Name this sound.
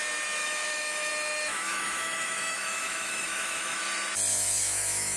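router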